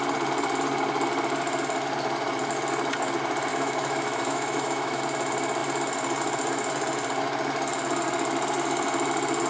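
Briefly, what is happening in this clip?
Cine film projector running: a steady, unbroken mechanical noise with a faint high whine.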